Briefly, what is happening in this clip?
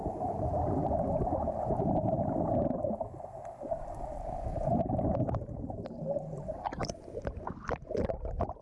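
Underwater sound through a diving camera.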